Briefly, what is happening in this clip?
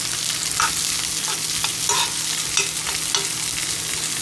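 Chicken and rice sizzling in a hot pan with a steady hiss while a utensil is stirred through it, clicking and scraping against the pan. The clicks come irregularly.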